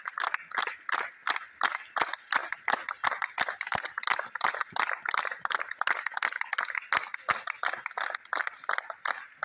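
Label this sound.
clapping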